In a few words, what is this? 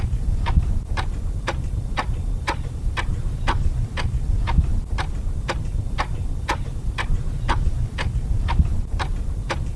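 clock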